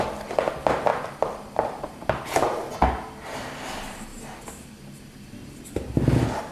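Kitchen handling noises as a ball of pizza dough is lifted from a plastic tray and dropped into a stainless steel bowl of flour: a run of light knocks and taps over the first few seconds, then softer movement, and a duller thump about six seconds in.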